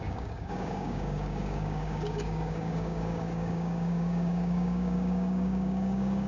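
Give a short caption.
Citroën 2CV's 602 cc air-cooled flat-twin engine pulling the car along, heard from inside the cabin, with no untoward noises.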